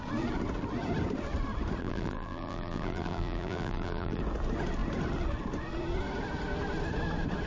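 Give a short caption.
Arctic Leopard electric e-bike's motor whining while riding off road, its pitch rising and falling with speed, over a steady rumble from the ride.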